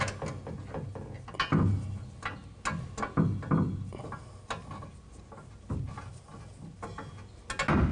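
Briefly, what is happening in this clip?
Irregular metallic clinks and knocks as bolts are hand-threaded into the loose fastener blocks inside the truck's frame rail to hold the gooseneck hitch.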